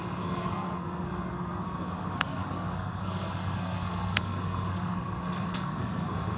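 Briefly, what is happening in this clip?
Automatic tunnel car wash machinery running: a steady low hum from its motors and pumps under an even hiss of water and foam spraying onto the car. A couple of sharp ticks come through.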